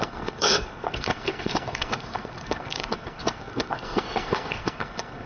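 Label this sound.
eating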